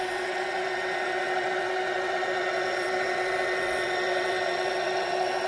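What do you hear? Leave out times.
Handheld hot-air dryer running, used to dry wet paint and Mod Podge on craft pieces.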